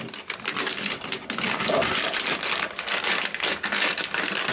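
Paper sheets and plastic packaging being handled, rustling and crinkling in a dense run of small crackles and clicks.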